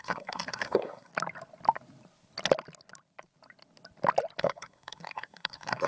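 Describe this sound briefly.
Water sloshing and gurgling around a camera as it goes under the surface, heard muffled through the housing.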